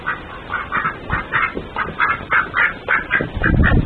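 Duck calling in a rapid string of short quacks, about three a second, growing louder as it comes right up close. A few low thumps near the end.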